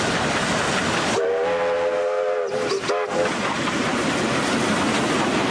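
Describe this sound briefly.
Victorian Railways K class steam locomotives double-heading a passenger train, growing steadily louder as they approach.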